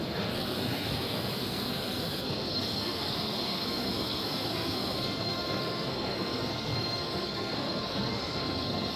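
Steady mechanical din of plastic injection moulding machines running in a large exhibition hall, with a few faint, high, steady whines running through it.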